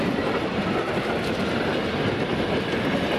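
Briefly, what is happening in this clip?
Freight wagons rolling past in a steady rumble, their steel wheels clattering over the rail joints.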